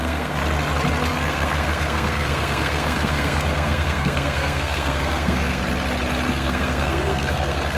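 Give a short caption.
Small tractor engines running steadily as they pull ploughs through the soil, with the chatter of a crowd of voices throughout.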